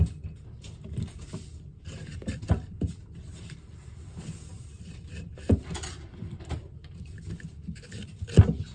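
Cut cucumber spears and rounds being pushed by hand into a glass jar: scattered soft knocks and scrapes against the glass, with a sharp knock just after the start and a couple of louder ones near the end.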